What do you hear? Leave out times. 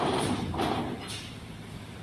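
Cars driving off a ferry, engines running over a steady low hum.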